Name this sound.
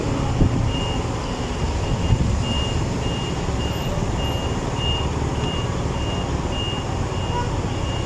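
reversing alarm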